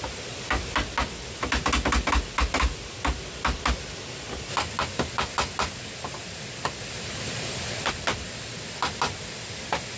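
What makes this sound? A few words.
knocking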